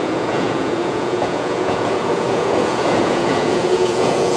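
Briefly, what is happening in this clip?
JR 415 series 1500-subseries electric train pulling out of the station. Its traction-motor whine rises in pitch as it gathers speed, growing louder, with wheels clattering over rail joints.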